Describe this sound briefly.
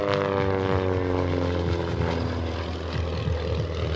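Pitts aerobatic biplane's piston engine and propeller.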